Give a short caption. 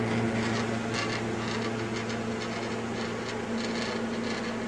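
Mathes cooler fan running on its new Universal electric motor: a steady low hum over the even rush of the spinning blade. There is a little vibration, which the owner puts down to a loose auto-transformer mounting.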